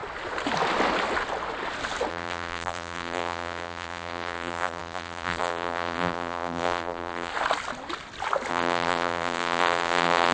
Soundscapes > Nature
Calm Sea Waves3 - Japan - Binaural
Recorded waves on a beach in a small quiet town in Japan. Recorded with: Zoom H5 Soundman OKM2 Classic